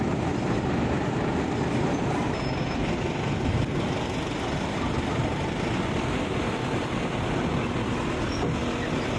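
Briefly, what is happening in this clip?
Loud, steady rumble of machinery on a car ferry's enclosed vehicle deck.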